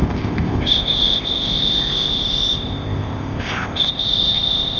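A high, thin, steady buzz comes in two stretches, one of about two seconds and a second starting about four seconds in, over a low, constant background rumble. Between the two stretches there is a short burst of noise.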